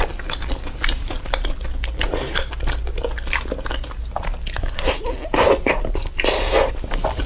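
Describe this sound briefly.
Close-miked eating: a person biting and chewing thick, gelatinous strips of food in chili sauce, plus a mouthful of rice, with many irregular sharp bites and wet chewing noises.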